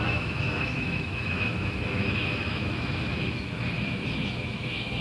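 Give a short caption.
Distant engine noise.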